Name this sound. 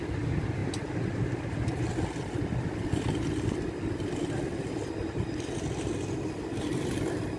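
tram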